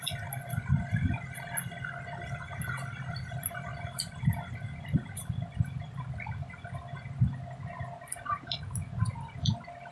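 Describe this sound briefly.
Puffed rice (muri) being eaten by hand from ceramic bowls: scattered small crunches, rustles and clicks of fingers in the dry rice and of chewing, with low dull bumps. A faint steady hum lies underneath.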